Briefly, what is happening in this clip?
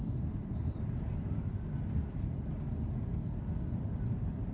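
Steady, loud low rumble of airliner cabin noise: jet engines and airflow heard from inside the passenger cabin.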